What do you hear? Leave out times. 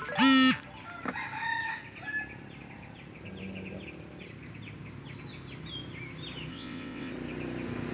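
Free-ranging village chickens calling.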